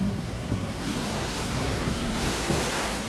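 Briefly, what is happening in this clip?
Ocean surf on a sandy beach: a steady wash of waves.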